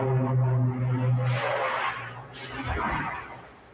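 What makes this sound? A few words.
plane crash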